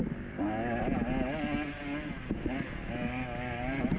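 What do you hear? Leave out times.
Dirt bike engine under race load, revving up and down over and over: its pitch climbs in several sweeps and drops off between them.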